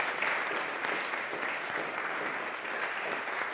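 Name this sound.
audience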